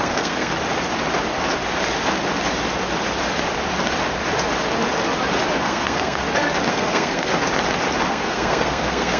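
Steady rain falling on a flooded street, with many separate drops ticking through it.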